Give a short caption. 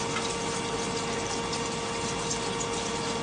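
CNC machining centre drilling through a metal plate under flood coolant: the rush of the coolant spray and cutting noise, with a steady whine from the spindle and cutting.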